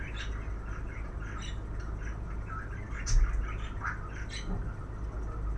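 Pet bird giving short, high chirping calls scattered through, over a steady low hum.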